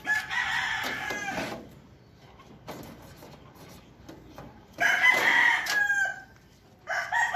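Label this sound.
rooster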